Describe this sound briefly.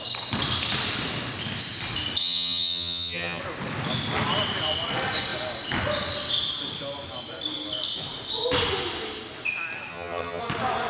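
Basketball being played on a hardwood gym floor: the ball bouncing, many short high squeaks of sneakers, and players' voices ringing around the large hall.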